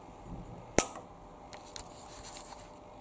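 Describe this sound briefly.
A threaded ring being tried on and taken off a freshly single-point-cut external thread on a lathe workpiece, a check of the thread's fit between cuts: light scraping and small clicks.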